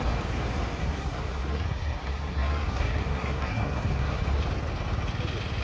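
Kubota DC93 rice combine harvester travelling on its rubber crawler tracks, its diesel engine running with a steady low drone.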